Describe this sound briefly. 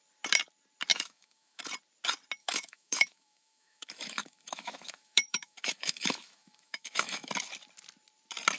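Prospector's hand pick striking and scraping rocky ground: a string of sharp clinking blows on stone.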